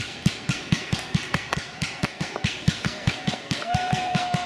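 Firework battery (cake) firing shot after shot in a fast, even rhythm, about five or six launches a second, over a steady crackle of bursting stars. A steady whistle sounds for about a second near the end.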